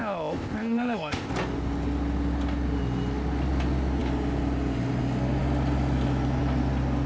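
Bobcat mini excavator's diesel engine running steadily as it digs, with a couple of sharp knocks about a second in.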